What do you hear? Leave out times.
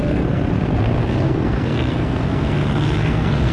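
Trail motorbike engine running under way, its revs rising and falling.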